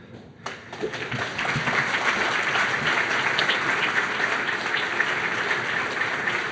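Audience applause: near quiet at first, then clapping breaks out suddenly under half a second in and carries on steadily.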